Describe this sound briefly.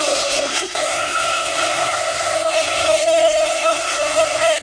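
High-speed handheld power tool cutting out a window opening through wall sheathing.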